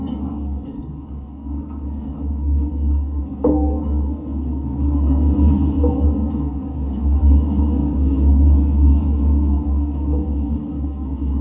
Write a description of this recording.
Wind in an antenna slams the line. Recorded with a mono contact microphone.